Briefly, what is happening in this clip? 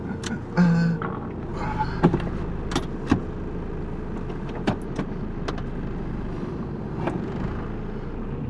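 Car engine idling, heard from inside the cabin, with scattered small clicks and knocks from handling the controls.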